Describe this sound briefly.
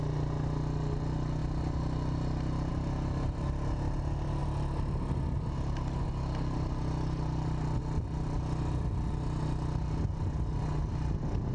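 Quad bike (four-wheeler) engine running steadily as it drives along the sand.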